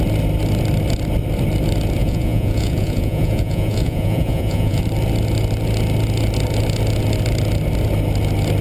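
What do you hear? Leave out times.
2009 Ural Patrol sidecar motorcycle's air-cooled boxer twin running steadily while riding on a snowy road.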